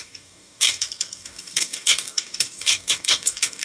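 Lock pick raking the pins of a Master Lock padlock: quick, irregular metallic clicks and scratches, starting about a second in.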